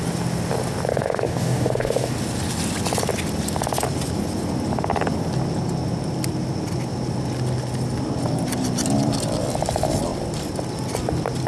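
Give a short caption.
Northern leopard frogs giving courtship calls.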